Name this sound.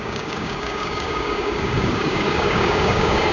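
train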